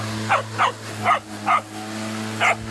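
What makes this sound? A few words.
dog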